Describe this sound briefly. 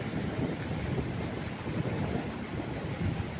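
Steady, loud rush of water churned up by a car driving through a flooded road, its wake spraying and sloshing along the side of the car.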